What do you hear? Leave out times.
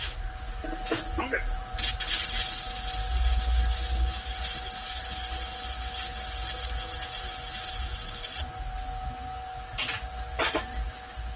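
Stick-welding arc, likely from a 7018 electrode on a Titanium Unlimited 200 welder.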